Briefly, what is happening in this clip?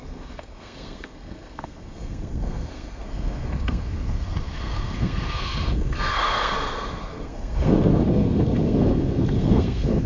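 Wind buffeting the microphone in a kayak on open sea water.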